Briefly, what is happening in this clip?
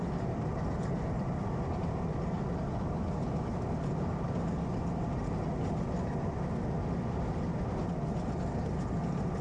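Cat D8K crawler dozer's diesel engine running loud and steady while pushing snow, heard from the operator's seat, with the steel tracks clattering underneath.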